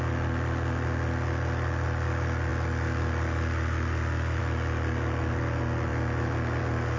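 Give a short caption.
Engine of a small aircraft running steadily, close to the camera, over a haze of rushing air.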